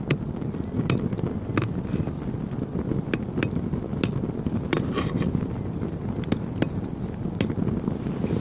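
A large knife blade tapping on the thick shell of an ostrich egg to crack it: irregular sharp knocks, three of them much louder than the lighter taps in between.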